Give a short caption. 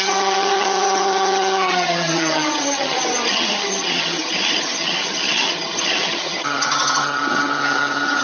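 Corded electric drill boring holes into a dry log, its motor whining under load as the bit cuts the wood.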